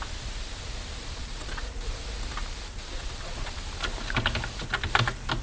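Computer keyboard typing: a few scattered key clicks, then a quick run of keystrokes about two-thirds of the way through.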